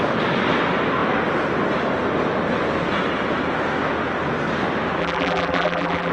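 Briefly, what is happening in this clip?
Many ice hockey skate blades scraping and carving on rink ice at once, with hockey sticks and pucks clattering, as a group of players skates off together.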